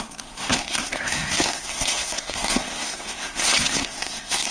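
A cardboard shipping box being opened by hand: its flaps pulled back and crumpled brown packing paper rustling and crinkling, in irregular bursts with sharp clicks. The loudest rustle comes right at the start.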